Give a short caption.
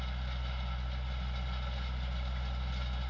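Fendt 820 tractor's six-cylinder diesel engine running steadily under load while pulling a Väderstad roller, with a steady high whine over the low engine drone. It grows gradually louder as the tractor approaches.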